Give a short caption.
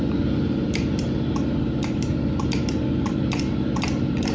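Hand-crank start of a miniature single-cylinder Dongfeng-style diesel engine model.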